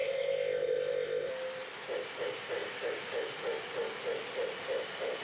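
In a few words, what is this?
model train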